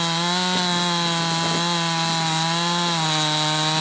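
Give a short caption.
Stihl MS 362 C-M two-stroke chainsaw cutting through a log at full throttle, its engine pitch held high and steady under load.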